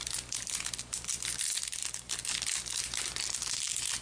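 Foil trading-card booster pack wrapper crinkling as it is opened by hand, a dense run of quick irregular crackles.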